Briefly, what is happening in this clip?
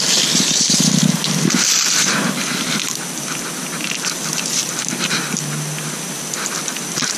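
Dry leaf litter crackling and rustling as it is disturbed, with scattered scrapes and clicks.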